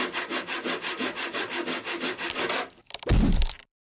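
Hand saw cutting wood in quick, even strokes, about five a second. It stops, and there are a couple of sharp cracks and then a loud, deep thud.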